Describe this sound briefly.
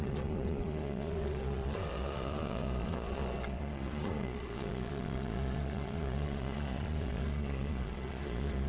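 Heavy-duty diesel tow truck running steadily.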